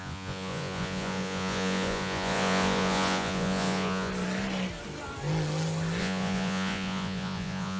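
Off-road 4x4 competition vehicle's engine revving hard under load on a dirt climb, its note rising and holding high, dipping briefly about four and a half seconds in, then climbing again, with the hiss of tyres spinning in loose earth.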